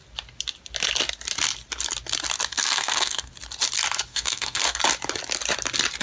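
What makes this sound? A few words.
foil wrapper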